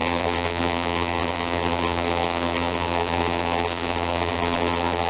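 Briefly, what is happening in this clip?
Electric multiple unit local train approaching and running past.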